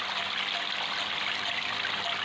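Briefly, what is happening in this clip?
Water trickling and splashing steadily from several thin spouts of a homemade styrofoam tabletop fountain into its pebbled basin, with a faint steady low hum underneath.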